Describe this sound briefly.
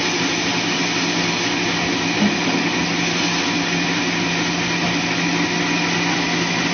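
Sawmill band saw running and cutting lengthwise through a coconut-palm (glugu) log.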